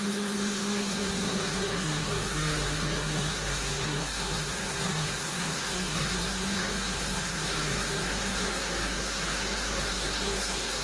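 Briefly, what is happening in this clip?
Corded jigsaw running without a break as its blade saws through a white plastic door panel, cutting a curved opening. The motor's pitch shifts a few times as the load on the blade changes.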